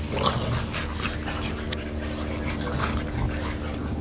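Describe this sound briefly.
Three young Olde Boston Bulldogges play-wrestling, making short, irregular dog noises, over a steady low hum.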